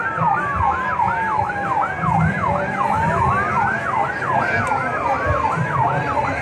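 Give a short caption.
Vehicle sirens going together.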